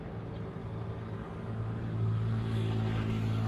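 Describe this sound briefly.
A motor vehicle passing by.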